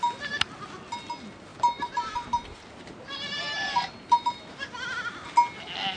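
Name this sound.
goat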